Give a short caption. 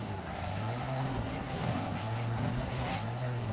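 Lifted pickup's engine running hard under load as it pulls in a truck tug-of-war, its revs sagging and rising again several times as it strains against the other truck.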